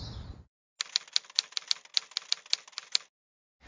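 A rapid, slightly uneven run of sharp clicks, about eight or nine a second, lasting a little over two seconds.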